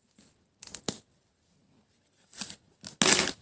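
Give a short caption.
Plastic snack packaging rustling and crinkling in several short bursts.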